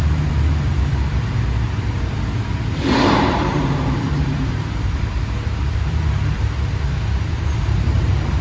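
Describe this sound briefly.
Low rumble of Aston Martin engines running as a car drives slowly into the line-up.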